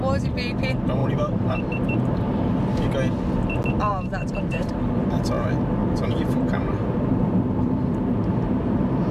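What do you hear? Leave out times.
Steady engine and tyre noise heard inside a small car's cabin, cruising in fourth gear at dual-carriageway speed.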